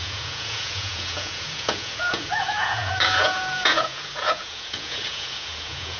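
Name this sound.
frying food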